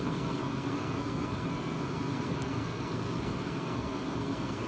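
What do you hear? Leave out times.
A steady low hum with hiss, like a running machine or fan.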